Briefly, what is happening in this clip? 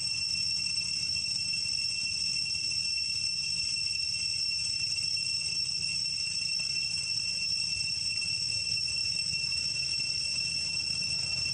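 Cicadas droning in the forest canopy: one loud, steady high-pitched whine that never changes, over a low background rumble.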